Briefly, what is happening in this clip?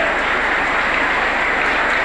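A congregation praying aloud all at once: a steady, dense mass of many voices blended together, with no single voice standing out.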